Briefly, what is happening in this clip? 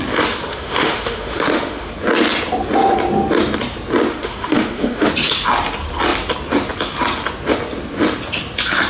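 Biting and chewing into a frosted block of purple ice: repeated crisp crunches and crackles through the whole stretch.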